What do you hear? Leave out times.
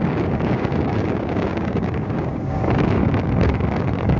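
Yamaha R15 V3's single-cylinder engine running under way, with heavy wind rush on the microphone.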